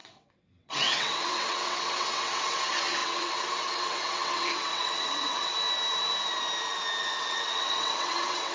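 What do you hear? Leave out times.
Handheld electric drill drilling into a ceramic-tiled bathroom wall.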